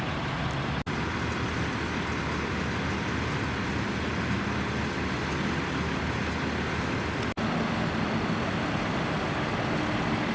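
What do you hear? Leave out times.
Fire trucks' engines running at idle with street traffic noise, a steady low rumble with no siren or horn, broken by a few abrupt cuts between shots.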